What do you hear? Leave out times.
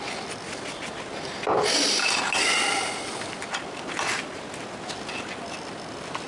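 Metal hand tools clinking and knocking on a steel plate as a tap wrench and tap are picked up and set down.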